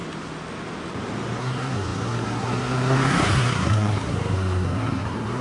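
A motor vehicle passes on the street, its low engine hum and tyre rush building to a peak about three seconds in, then fading away.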